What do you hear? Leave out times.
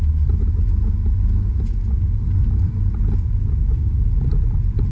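Steady low rumble of wind buffeting the microphone of a camera carried on a moving bicycle, mixed with tyre noise on pavement, with a few sharp clicks scattered through it.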